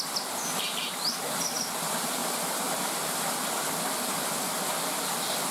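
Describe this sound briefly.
A stream rushing steadily, with a white-throated dipper singing over it.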